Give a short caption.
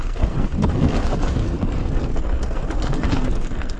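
Mountain bike riding over a dirt and rock trail: continuous tyre noise with many small clicks and rattles from the bike, over a low rumble.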